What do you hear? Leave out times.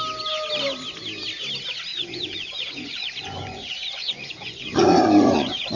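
Chickens clucking, with a rooster crowing.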